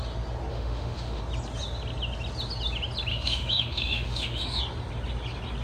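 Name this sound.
bird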